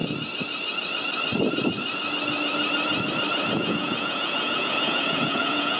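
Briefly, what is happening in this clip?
A ScotRail Class 380 Desiro electric multiple unit pulling away.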